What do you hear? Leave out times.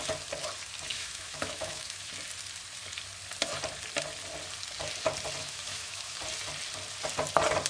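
Chopped vegetables sizzling as they are stir-fried in hot oil in a kadhai, a steady hiss broken by the scrapes and knocks of stirring against the pan at irregular intervals.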